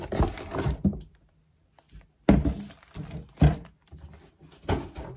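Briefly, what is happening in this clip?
Cardboard shipping box being opened and unpacked.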